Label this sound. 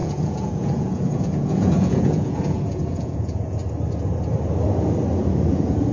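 truck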